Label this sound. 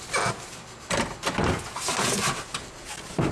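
hand work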